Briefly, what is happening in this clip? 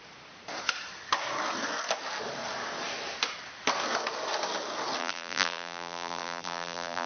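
Skateboard wheels rolling over rough concrete, with repeated sharp clacks of the board popping and landing.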